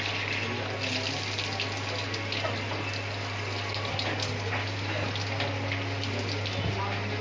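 Water poured from a plastic mug splashing over cut chicken pieces on a steel table as they are rinsed, with a few short knocks, over a steady low electrical hum.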